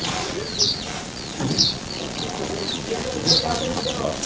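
Silver Appenzeller Spitzhauben chickens clucking, with short high chirps repeating a few times a second.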